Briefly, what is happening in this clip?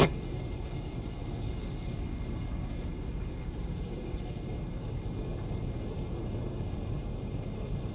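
Freightliner Cascadia's diesel engine idling: a steady low rumble heard inside the cab.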